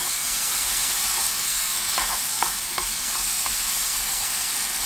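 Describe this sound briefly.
Sliced pork sizzling in a small pan over a gas stove, stirred with chopsticks that click against the pan now and then.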